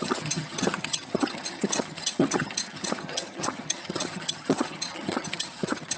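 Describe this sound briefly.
Footsteps of a person walking on a gritty, gravel-strewn road.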